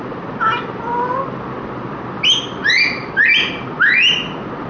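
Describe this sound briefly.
African grey parrot vocalizing: a few short soft whistles and clicks.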